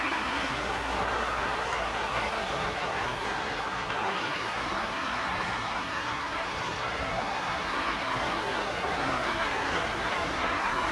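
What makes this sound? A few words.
jet airliner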